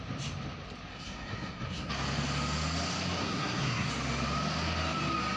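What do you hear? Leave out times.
Wheel loader's diesel engine running under load with a wavering whine as it works its bucket of soil.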